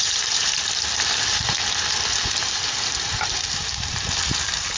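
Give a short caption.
Sliced ash plantain deep-frying in hot oil in a pan.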